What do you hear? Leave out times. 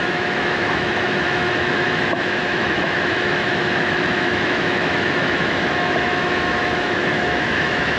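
Steady drone of construction-site machinery.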